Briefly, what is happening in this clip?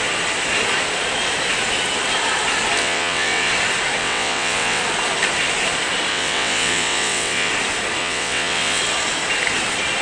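A steady, even background rush with indistinct murmuring voices, no single sound standing out.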